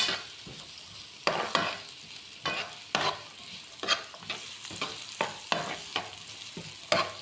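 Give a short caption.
Chopped red onion sizzling in oil in a nonstick frying pan, with a spoon stirring and scraping against the pan.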